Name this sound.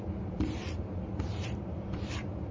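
brush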